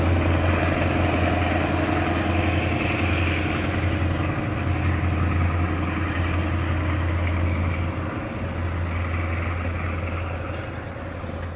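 A passenger train hauled by a DE 24000 diesel-electric locomotive pulls away. Its engine's steady low drone and the train's running noise fade gradually as it recedes.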